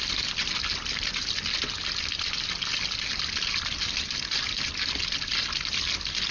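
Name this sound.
shower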